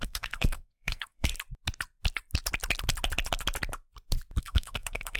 Floppy Jelly Goo Sounds.
dungeonsanddragons, slime, goo, slop, rpg, podcast, storytelling, fantasy, monster, dungeons, dnd, jelly, floppy, dragons, mush, gross